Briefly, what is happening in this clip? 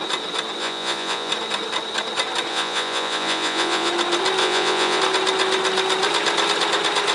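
Singer Advance electric sewing machine stitching.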